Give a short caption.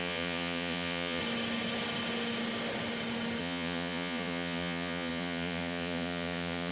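Steady, loud drone of industrial blowers and machinery feeding the pulverized-coal burners of a coal-fired drying furnace, with a constant low hum.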